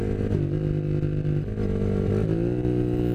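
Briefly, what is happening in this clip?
Motorcycle engine heard from the rider's onboard camera while riding, its pitch holding steady for stretches and stepping down and back up several times with throttle and gear changes.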